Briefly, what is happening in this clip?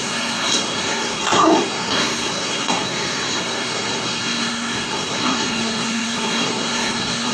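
Slotted steel spatula scraping and clinking against a metal karahi pot as chicken is stir-fried, over a steady frying sizzle.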